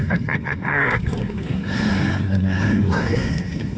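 A small hooked fish splashing at the surface as it is reeled to the bank, with a few sharp clicks in the first second and a short voiced sound about a second in.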